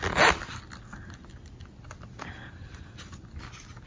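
Hands handling a leather zip-around wallet: a short rustling scrape about half a second in, then faint light clicks and taps.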